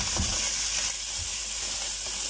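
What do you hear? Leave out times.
Diced courgette, tomato and shredded chicken sizzling in oil in a frying pan, a steady high hiss.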